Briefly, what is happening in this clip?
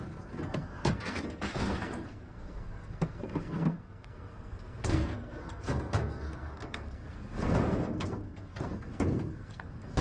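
Scrap metal being pulled out of a pickup truck's bed and thrown down, making a run of irregular clanks, bangs and scrapes.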